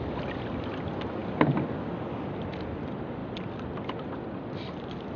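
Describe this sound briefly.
Wind on the microphone and sea water sloshing around a small wooden outrigger canoe in choppy water.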